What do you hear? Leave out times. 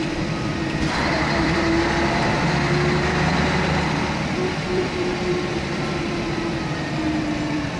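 Scania K113CRB bus's 11-litre six-cylinder engine and driveline heard from inside the passenger saloon while driving.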